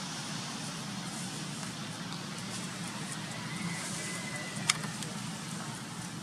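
Steady outdoor background noise, a low hum with a hiss over it, like distant traffic. About four seconds in a faint thin high whistle sounds for about a second, ending in one sharp click.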